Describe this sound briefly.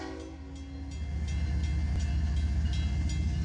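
CSX freight train's diesel locomotive sounding its chime air horn in the grade-crossing pattern: long, long, short, long.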